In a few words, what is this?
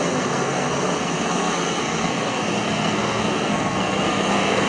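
truck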